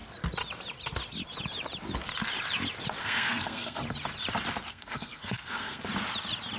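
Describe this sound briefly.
Young Freedom Ranger chickens peeping, many short high falling chirps.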